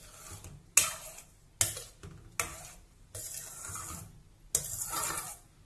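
Spoon stirring and scraping through thick potato masala in a cooking pan, with four sharp knocks of the spoon against the pan.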